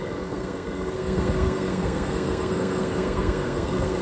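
Steady low rumble of background noise with faint steady tones above it.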